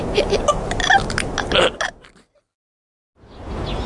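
Irregular wet clicks and crunches for about two seconds, then a sudden cut to silence. Near the end comes a faint outdoor background with high bird chirps.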